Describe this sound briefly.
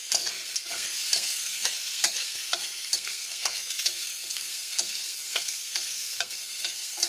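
Onion, garlic, ginger and carrot pieces stir-frying in a steel wok: a steady sizzle.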